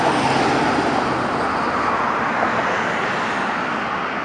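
City road traffic, with an older Class C motorhome passing close: a steady rush of engine and tyre noise, loudest in the first second and slowly easing off.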